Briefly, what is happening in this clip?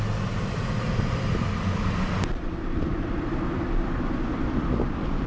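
Car engine and road noise heard from inside a moving car's cabin: a steady low drone.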